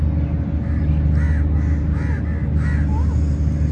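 A series of short bird calls, about five or six between one and three and a half seconds in, over a steady low hum.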